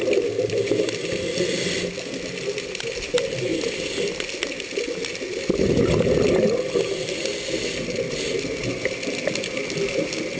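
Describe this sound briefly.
Scuba diver's regulator breathing underwater.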